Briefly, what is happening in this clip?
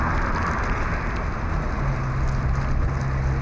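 Street traffic on a wet road: a motor vehicle's engine running low and steady under a hiss of tyres and spray.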